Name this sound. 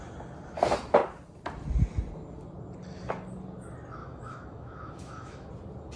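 bird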